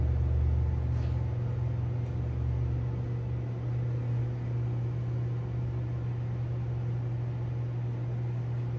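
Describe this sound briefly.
Steady low hum of reef aquarium equipment, such as the circulation pump, with a faint wash of moving water.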